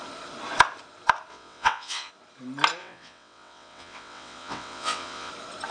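Kitchen knife chopping a broccoli stalk on a wooden chopping board: three sharp chops about half a second apart, followed by lighter handling knocks.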